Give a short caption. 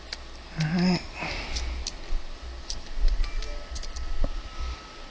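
Scattered computer mouse clicks, the kind made placing the points of a polygonal lasso selection.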